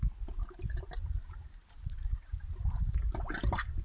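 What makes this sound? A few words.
water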